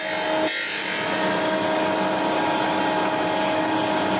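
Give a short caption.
Surface grinder running: the motor-driven grinding wheel gives a steady hum under a rasping grinding noise as it cuts the workpiece under coolant.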